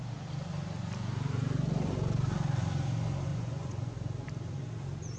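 A motor vehicle's engine hum passing by, growing louder to a peak about one and a half to two and a half seconds in and then fading. A brief high chirp sounds near the end.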